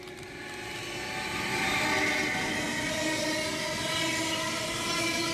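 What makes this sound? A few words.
train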